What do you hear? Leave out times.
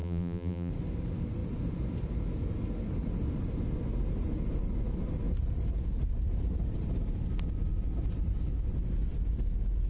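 Airbus A321 cabin noise on final approach, heard from a window seat over the wing: a steady rush of airflow and jet engine drone.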